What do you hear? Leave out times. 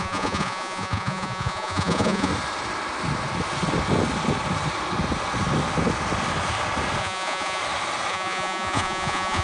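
New Holland T8 tractor's six-cylinder diesel engine working under load as it pulls a ripper bedder through the soil, with a steady whine over the engine.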